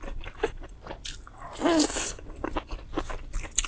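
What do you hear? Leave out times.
Close-miked chewing and biting of skewered grilled sausages and meat in sauce: a steady run of wet mouth clicks and crunches.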